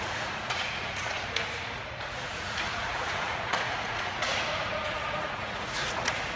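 Ice hockey play in a rink: a steady hiss of skate blades on the ice, with several sharp clacks of sticks and puck.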